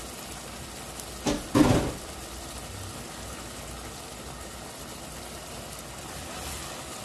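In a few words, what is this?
clatter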